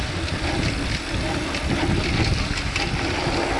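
Wind buffeting the microphone of a GoPro HERO 7 Black on a moving mountain bike, with a steady low rumble of tyres rolling over a dirt track.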